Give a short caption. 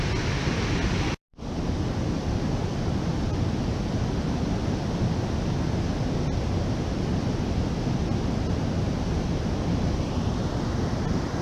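White water of a swollen river rushing through rocky rapids, a loud, steady, dense rushing noise.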